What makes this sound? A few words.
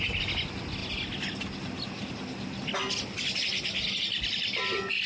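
bird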